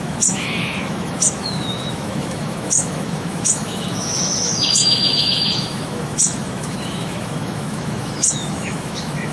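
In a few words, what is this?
birdsong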